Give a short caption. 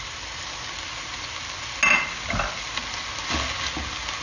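Vegetables sizzling in a stainless steel pan as they are stir-fried, with irregular clacks and scrapes of a spatula against the pan as they are stirred.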